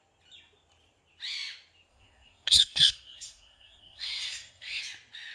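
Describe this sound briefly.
Alexandrine parakeet calling.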